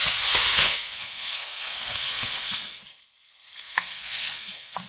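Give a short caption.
Tomatoes, onions and ground meat sizzling in an aluminium wok while a wooden spatula stirs them. The sizzle swells and fades in waves, with occasional light ticks of the spatula against the pan.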